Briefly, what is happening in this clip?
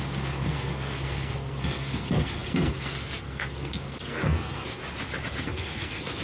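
Hands rubbing and smoothing wet felt laid on bubble wrap, a soft continuous rubbing.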